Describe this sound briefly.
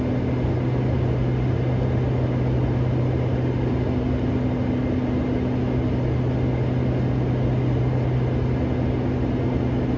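Steady engine drone of a light aircraft, heard from inside the cockpit during the approach descent: a constant low hum over a wash of cabin noise, with a fainter higher tone that comes and goes.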